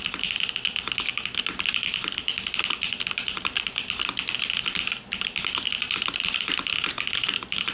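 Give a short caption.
Continuous typing on a Smith+Rune Iron165 SE 65% keyboard built with a flexible PETG plate, bottom gaskets only and no sound dampening, fitted with Milky Top H1 linear switches lubed with 205g0 and GMK keycaps. The keystrokes come in a dense, steady stream that starts just after the opening, with a few brief pauses.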